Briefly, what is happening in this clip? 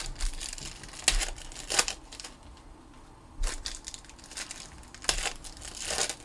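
Plastic wrapping on a trading-card hobby box and its packs being torn and crinkled by hand, in short, irregular crackling bursts.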